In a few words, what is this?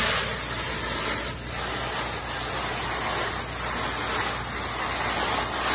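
ambient noise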